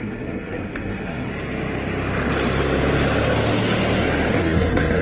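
A motor vehicle's engine running close by as it drives up, a steady low hum that grows louder from about one and a half seconds in.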